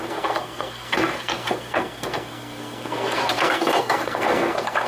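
Irregular clicks and light rattling from a handmade kaleidoscope being handled and turned, thickest about three to four seconds in.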